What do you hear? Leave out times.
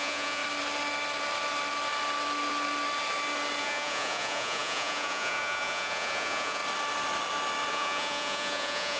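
Power tools shaping a wooden tabletop: first a jigsaw cutting a curve.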